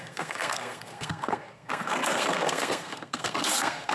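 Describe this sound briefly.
Foil trading-card packs rustling and crinkling as they are pulled out of a cardboard hobby box and stacked, with sharp taps and knocks from the packs and box.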